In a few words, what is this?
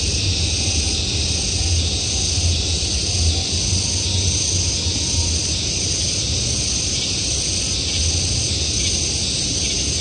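insects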